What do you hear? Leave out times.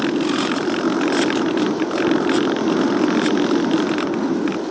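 Airflow rushing over the onboard microphone of an FPV model airplane gliding with its motor off.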